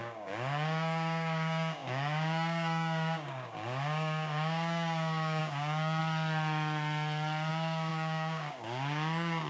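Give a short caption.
Two-stroke chainsaw running at high revs while cutting into a durian tree trunk.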